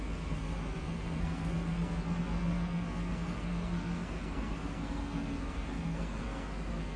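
Interior ride noise of a Solaris trolleybus under way: steady rumble and road noise with a low electric hum holding one pitch, which eases a little after the middle while a second, higher tone sounds briefly near the end.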